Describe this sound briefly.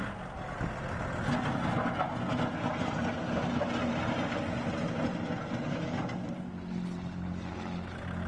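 1991 Kubota L4850 tractor's four-cylinder diesel engine running as the tractor is driven around.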